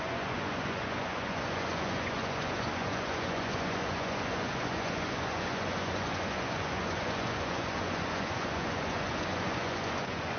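Steady rush of running water, an even hiss with no single splashes standing out.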